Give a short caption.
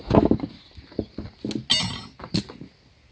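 A metal hive tool knocking and scraping against a wooden beehive box as it is pried at: a series of sharp knocks.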